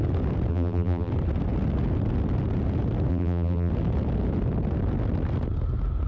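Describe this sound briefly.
Steady, loud rumble of a moving vehicle with wind on the microphone.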